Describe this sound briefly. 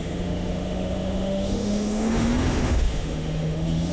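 Tuned big-turbo BMW M240i's turbocharged straight-six pulling under throttle.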